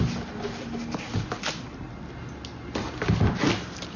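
Handling noise from a high-top sneaker and its shoe boxes being moved about: soft thumps about half a second in and a cluster of knocks near four seconds, with light rustling between.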